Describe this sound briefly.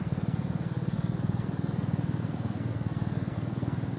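Wind buffeting the microphone.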